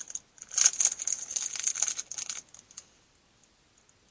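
Plastic chocolate-bar wrapper crinkling in quick bursts as it is opened and peeled back, stopping about three seconds in.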